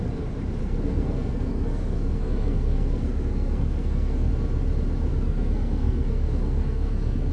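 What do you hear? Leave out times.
A NABI transit bus's Caterpillar C13 ACERT inline-six diesel engine running steadily, heard from the rear seats inside the bus, a continuous low drone.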